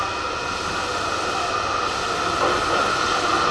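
Meitetsu electric train pulling in beside the platform: a steady running noise with a steady high tone over it, growing a little louder toward the end.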